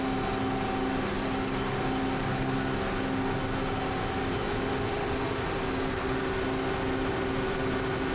Walking down and opening the doors to the generator room of the dam. The sound of the engines and SEO engineer Mr. Schuhmacher explaining that there is no machine active by the time to generate electricity.
Vianden, Damm, Maschinenraum
Hinuntergehend und die Türen des Motorenraums des Dammes öffnend. Das Geräusch von Maschinen und SEO-Mechaniker Herr Schuhmacher erklärt, dass gegenwärtig keine Maschine zur Energieerzeugung aktiv ist.
Vianden, Mur du barrage, salle des transformateurs
Descente et ouverture des portes qui mènent à la salle des générateurs du barrage. Le bruit des moteurs et M. Schuhmacher, l’ingénieur de SEO, expliquant qu’aucune machine n’est actuellement en train de produire de l’électricité.